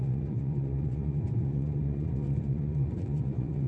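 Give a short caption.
Jet airliner cabin noise during the climb after takeoff, heard from a window seat over the wing: a steady engine and airflow roar, heaviest in the low end, with a faint constant whine on top.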